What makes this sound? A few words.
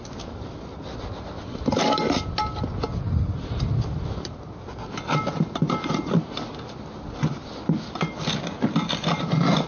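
tire lever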